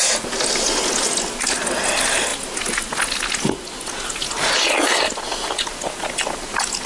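Rice and dal being mashed together by hand with soft, wet squishing. Then comes a single short knock, and a handful is put in the mouth and chewed, with many quick, wet mouth clicks.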